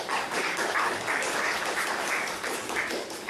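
Audience applauding: a burst of many hands clapping that starts at once and fades out near the end.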